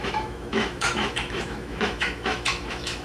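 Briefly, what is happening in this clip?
A metal spoon clinks against a bowl in irregular short clicks, with a few brief slurps of hot soup taken from the spoon. A faint steady hum runs underneath.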